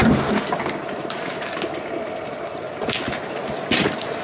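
Close movement and handling noise from a man walking with a slung rifle and a bundle: a sharp knock just after the start, smaller knocks about three and four seconds in, over a steady hiss.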